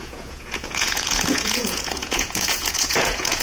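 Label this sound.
plastic wrapper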